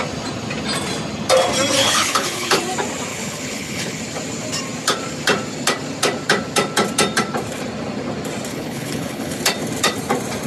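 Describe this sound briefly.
Sharp metal knocks and clanks from a rolled steel wheel-rim band being worked.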